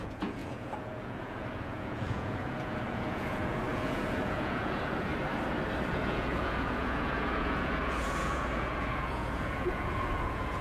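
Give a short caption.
A roughly 100-year-old TITAN traction freight elevator travelling, with a steady rumble and whirr from the car and its hoist machinery.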